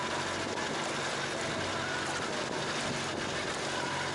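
Boat engine running steadily at low speed, a low even hum under a haze of wind and water noise, with a few faint clicks.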